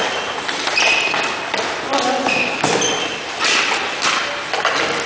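Floor hockey sticks and ball knocking and clacking on a hard gym floor, scattered irregular hits that echo in the hall, the loudest right at the end.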